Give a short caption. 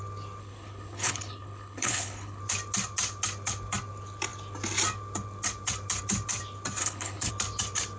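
Steel trowel scraping wet concrete out of a wheelbarrow.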